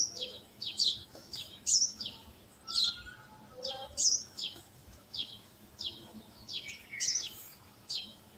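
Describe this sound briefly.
Gel pen writing on lined notebook paper.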